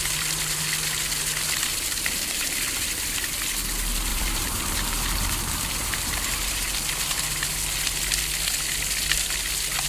Manheim, village center - fountain, churchbells
Manheim, village center, on a a bench near a fountain, church bells at 8pm. Manheim will dissappear from 2020 on because of the expanding opencast mining north, Tagebau Hambach.
(Sony PCM D50, DPA4060)